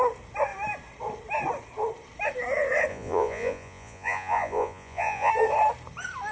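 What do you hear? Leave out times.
Dog-aggressive American Pit Bull Terrier whining and yelping over and over in a long run of high, wavering cries.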